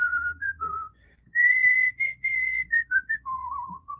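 A man whistling a tune through pursed lips: a run of short and held notes, one clear tone at a time, with a brief pause about a second in. The highest, longest notes come around the middle and the tune settles lower near the end.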